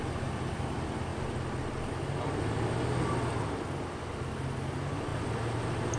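Dodge Ram pickup truck's engine idling steadily.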